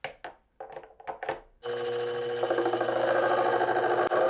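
A few sharp metal clicks and clacks, then a small benchtop metal lathe starts about two seconds in and runs with a steady whine, its tool turning a stainless steel bolt held in the three-jaw chuck.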